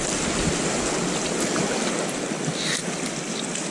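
Sea swell washing against the shore rocks: a steady, even hiss of surf, with a light click about three seconds in.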